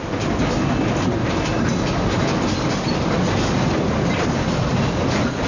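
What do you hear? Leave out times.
Factory machinery on a motor stator coil winding and inserting line running, a dense, steady mechanical noise full of small clicks.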